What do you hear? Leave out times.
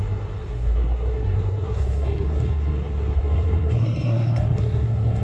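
Alexander Dennis Enviro500 double-deck bus heard from on board, its engine and drivetrain running in traffic with a steady low rumble.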